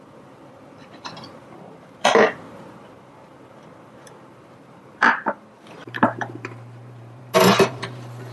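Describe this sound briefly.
Small stainless-steel saucepan clinking and knocking as it is handled in a miniature sink and set on a miniature stove.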